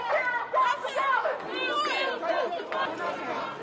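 Crowd of protesters talking and shouting over one another, several raised voices at once.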